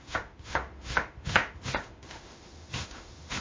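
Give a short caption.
Chef's knife slicing onion and green onion on a wooden cutting board.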